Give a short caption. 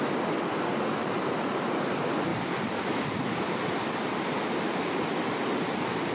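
Sea waves breaking on a beach: a steady rushing of surf.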